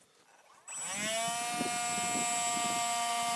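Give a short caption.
Electric ducted fans of a radio-controlled F/A-18 jet whining.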